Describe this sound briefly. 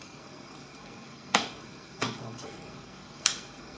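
Sleeved trading cards tapped and set down on a playmat-covered table: about five sharp clicks at irregular intervals.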